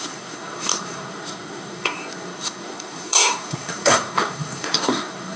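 Metal spoon clinking and scraping against a stainless steel mixing bowl while stirring a thick mixture of ground meat, onion and flour. The clinks come irregularly; the sharpest, about three seconds in, rings briefly.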